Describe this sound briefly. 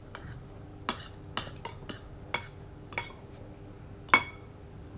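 Tableware clinking.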